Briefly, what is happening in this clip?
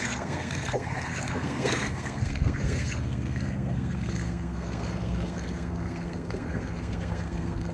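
Wind buffeting the microphone over shallow water lapping.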